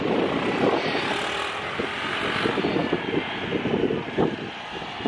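Engines of ATVs and side-by-side off-road vehicles running nearby, a steady loud rumble with irregular flutter.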